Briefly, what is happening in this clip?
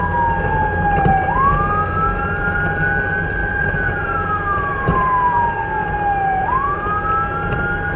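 Fire truck siren wailing.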